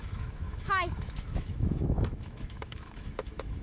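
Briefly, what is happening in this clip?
Bicycle ride heard from a bike-mounted camera: wind rushing over the microphone and tyre noise on asphalt, with scattered clicks and rattles.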